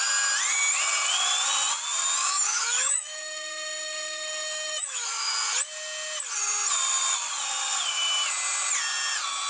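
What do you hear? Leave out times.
Emax RS2306 2750kV brushless motor spun up on the bench with no propeller fitted, giving a high electric whine.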